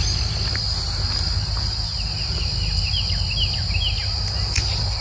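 Steady high drone of insects with a few faint short chirps, and one sharp snip of hand pruning shears cutting through a mulberry branch near the end.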